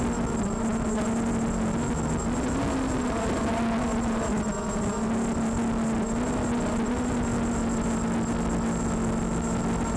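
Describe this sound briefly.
FPV drone's motors and propellers buzzing loudly and steadily, heard close up through the onboard camera's microphone, with a rough rush of air underneath. The buzz holds one pitch and wavers briefly a few times, and a thin high whine runs alongside.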